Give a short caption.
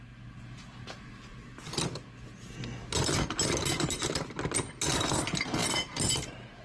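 Metal tools and parts clinking and clattering as they are handled.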